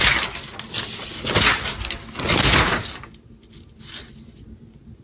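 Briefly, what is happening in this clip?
Paper rustling and being handled.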